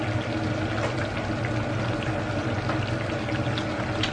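Coconut-milk seafood stew simmering in a pan on a tabletop burner: a steady bubbling hiss over a low hum, with a few faint clicks.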